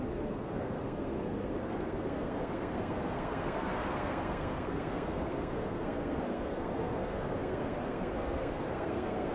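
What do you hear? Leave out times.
Storm wind and heavy sea.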